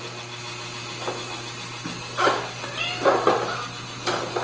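Ragdoll kittens mewing: several short, high mews from about halfway on.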